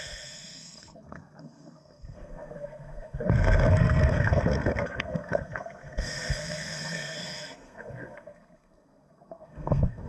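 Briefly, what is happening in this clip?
Scuba diver breathing through a regulator underwater.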